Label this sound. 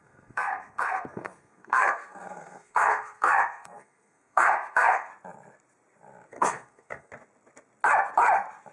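dog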